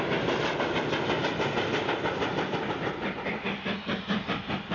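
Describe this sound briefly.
GWR Manor class 4-6-0 steam locomotive 7822 Foxcote Manor, a two-cylinder engine, working a train with a rapid, steady beat of exhaust from the chimney, with the clatter of the train over the rails beneath it.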